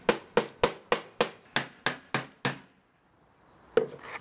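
Claw hammer driving a nail into a wooden board: a quick, even run of about ten strikes, roughly three a second, then a pause of about a second and two more strikes near the end.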